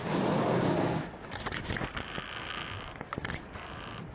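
Handling noise as an Asus G46VW laptop is moved by hand: a rustling scrape for about a second, then a few sharp clicks and taps of its plastic casing.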